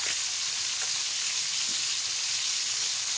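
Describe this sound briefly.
Whole fish shallow-frying in hot oil in a wok: a steady sizzle and crackle of oil around the fish.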